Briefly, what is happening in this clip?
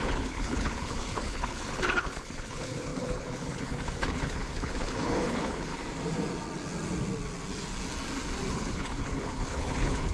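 Mountain bike riding fast down a dirt forest trail: a steady rush of wind on the microphone mixed with tyre noise and the bike rattling over the rough ground.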